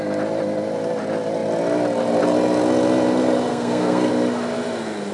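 Single-cylinder dual-sport motorcycle engine pulling steadily under load, its revs rising a little about one and a half seconds in and then easing off gradually near the end.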